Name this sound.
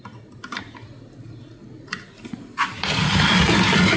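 power tool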